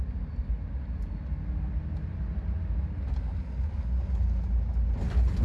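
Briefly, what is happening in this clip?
Inside the cab of a vehicle driving slowly: a steady low engine and road rumble.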